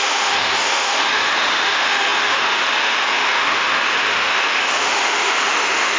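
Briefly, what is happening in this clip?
Wells-Index vertical milling machine running.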